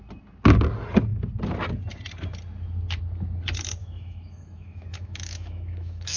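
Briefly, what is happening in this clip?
Scattered clicks, clinks and knocks of hand tools and plastic air-intake parts as the air filter housing is unbolted and worked loose under the hood.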